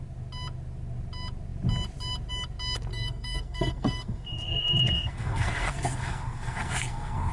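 A car's parking sensor beeping as the car closes on an obstacle. Two slow beeps, then a quicker run of about three beeps a second, then a continuous tone for under a second, the sign that the obstacle is very close. Underneath is the low hum of the engine idling, and a thump with rustling and knocking follows the tone.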